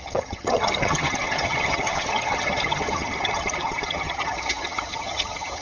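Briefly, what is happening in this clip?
Underwater sound of a scuba dive: bubbly water noise from the diver's breathing through the regulator, swelling and fading several times, with scattered faint clicks.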